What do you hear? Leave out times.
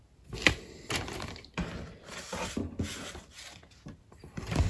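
Plastic model-kit parts being handled.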